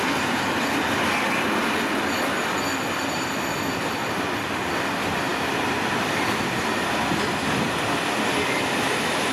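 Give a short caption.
Freight train of high-sided open goods wagons rolling past close by, with a steady rumble and rattle of wheels and wagon bodies.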